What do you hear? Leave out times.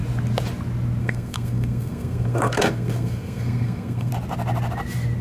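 Felt-tip marker scratching across sketchbook paper in many short inking strokes.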